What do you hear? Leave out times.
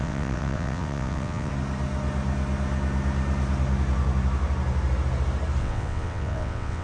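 Truck-mounted crane's engine running steadily under load, a deep pulsing hum.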